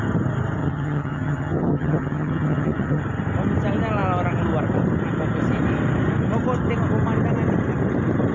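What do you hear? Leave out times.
Steady rushing wind and road noise on the microphone of a vehicle moving along a road, with the vehicle's engine running underneath.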